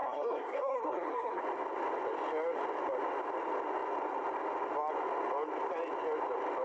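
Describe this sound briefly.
Steady, loud hiss from a police car's back-seat camera recording, with faint, unintelligible speech underneath.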